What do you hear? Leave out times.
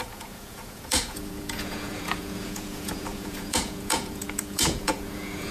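Small screwdriver clicking and scraping on the screw terminals of a model-locomotive sound decoder as wires are clamped in: scattered faint clicks.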